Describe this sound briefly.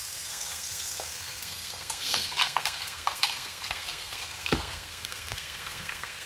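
Chopped onion and tomato sizzling in oil in a nonstick frying pan, with occasional knocks and scrapes of a wooden spatula.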